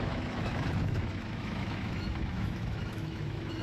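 A tricycle ride heard from inside the passenger cab: a steady rumble of the vehicle and the road, with a louder low bump about a second in. A faint steady hum comes in near the end.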